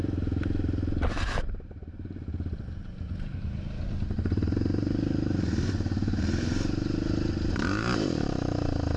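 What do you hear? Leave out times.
Yamaha Raptor 700 ATV's single-cylinder four-stroke engine running through a Big Gun dual exhaust while ridden on a trail, revving up and down with the throttle. Scattered knocks and clatter come from the machine over rough ground.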